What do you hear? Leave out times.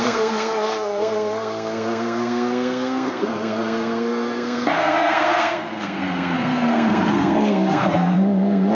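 Rally cars coming past one after another under hard acceleration. Each engine note climbs through the gears and drops on lift-off and downshifts, and the sound breaks off abruptly between cars.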